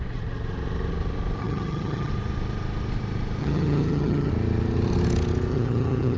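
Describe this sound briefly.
Kawasaki Ninja 400's parallel-twin engine pulling uphill under throttle.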